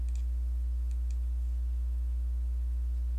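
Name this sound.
computer mouse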